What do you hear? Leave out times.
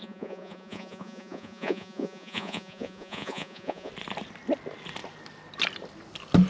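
A man gulping sparkling mineral water from a plastic bottle through its sports cap: an uneven run of small swallows and mouth and bottle clicks.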